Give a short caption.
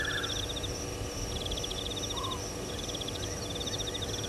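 Night chorus of crickets and other insects.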